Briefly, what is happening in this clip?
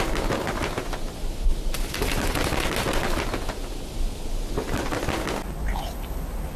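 Hawk nestlings beating their wings in a twig nest.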